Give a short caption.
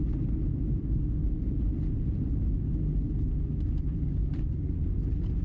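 Airliner cabin noise during the landing roll.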